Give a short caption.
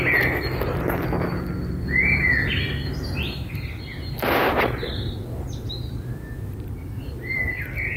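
Small birds singing short warbling phrases in spring woodland.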